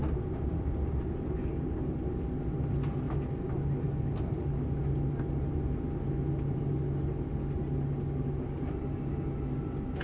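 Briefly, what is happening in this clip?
Cabin noise of a Boeing 747-8 rolling slowly on the runway after landing: a steady low rumble from the wheels and the GEnx engines at idle, with a faint steady hum and an occasional light rattle.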